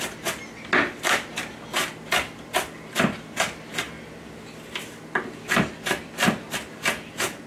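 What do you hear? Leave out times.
Chef's knife dicing an onion on a bamboo cutting board.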